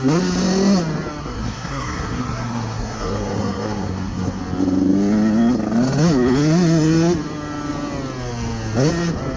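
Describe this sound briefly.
2018 KTM 150 SX two-stroke motocross bike engine being ridden hard, revving up and down repeatedly, its pitch climbing and falling with each burst of throttle.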